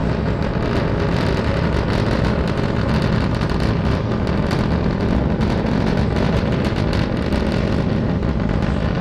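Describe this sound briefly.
Steady, crackling roar of a Starship prototype's three Raptor engines firing during ascent.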